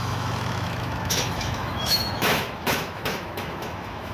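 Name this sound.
chile roaster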